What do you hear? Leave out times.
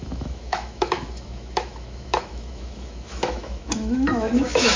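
Plastic spatula knocking and scraping chopped onions out of a plastic tub into a stainless steel pot.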